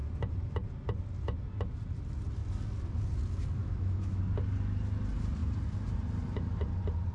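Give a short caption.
Heavy meat cleaver chopping cooked pork and duck on a round wooden chopping block.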